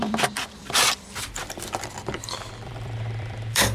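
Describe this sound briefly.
Perforated steel strapping rattling and clicking as it is handled and wrapped around a stainless steel tube, with scattered knocks of metal against metal and the wooden workbench.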